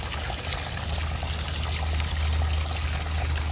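Running water trickling and pouring steadily, with scattered light clicks, as fossils are rinsed off.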